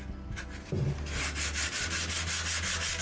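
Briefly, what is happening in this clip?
Hand sanding with a folded sheet of sandpaper.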